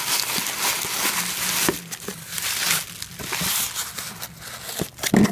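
Rustling and crinkling of packing paper and plastic wrap being pulled out of a cardboard box, with a sharp knock near the end.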